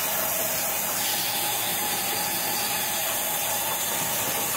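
Kitchen faucet running steadily, the stream of tap water pouring onto green beans in a stainless steel colander.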